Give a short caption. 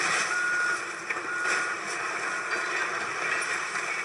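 Construction-site noise: a backup alarm on heavy machinery beeping repeatedly at a high pitch over a steady engine din, with a few sharp metallic clanks.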